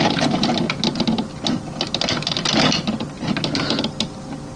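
Small clicks and taps of hard plastic toy parts, with the rustle of fingers handling them, as a hand piece is worked onto a Transformers figure's arm. The clicking is faint and irregular and stops about four seconds in.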